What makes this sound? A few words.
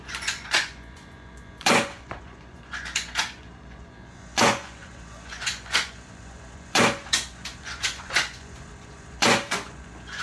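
BB gun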